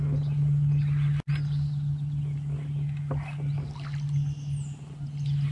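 Steady low hum with a sharp click just after the start, then a few light clicks and knocks.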